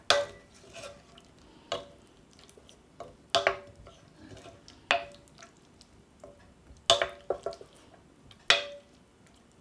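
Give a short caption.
Wooden spoon stirring a thick mushroom cream sauce in a metal pan over a faint sizzle.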